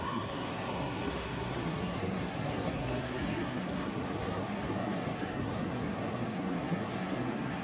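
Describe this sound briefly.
Diesel locomotive hauling a passenger train rolling slowly into the platform, a steady rumble of engine and wheels on rail.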